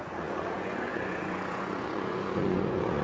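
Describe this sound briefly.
Crowd chatter in a busy street, with a motor vehicle's engine running close by.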